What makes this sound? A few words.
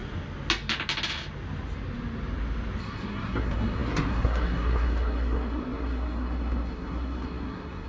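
roller shutter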